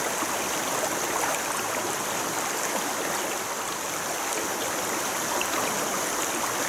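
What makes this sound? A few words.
stream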